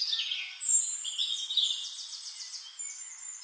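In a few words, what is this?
songbird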